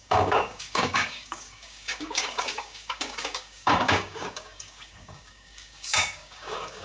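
Kitchen clatter as a can of coconut cream is handled and emptied: several sharp knocks of metal on metal, with smaller rattles and scrapes between them.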